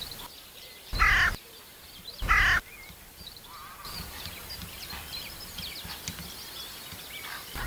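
Carrion crow cawing twice, two short calls about a second and a quarter apart, with faint small-bird chirping behind.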